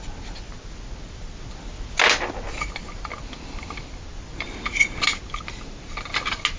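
Hard black plastic parts of a Makita CL001GZ cordless vacuum clicking and knocking as they are handled and set down on a workbench. One sharp knock comes a little over one and a half seconds in, and a few lighter clicks follow around four and a half to five and a half seconds in.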